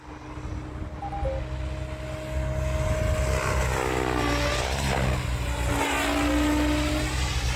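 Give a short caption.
Electric RC helicopter with a brushless X-Nova motor and 715 mm rotor blades, flying.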